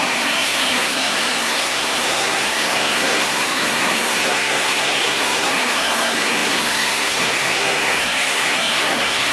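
Several electric 4WD short-course RC trucks racing on a dirt track: a steady wash of high-pitched motor and gear whine that rises and falls as the trucks accelerate and brake.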